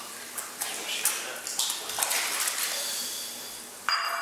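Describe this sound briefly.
A crowd of koi splashing at the water surface of a tank as they feed on pieces of frozen mussel, in irregular splashes.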